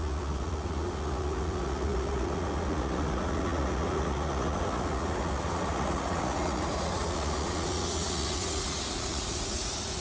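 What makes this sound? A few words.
diesel train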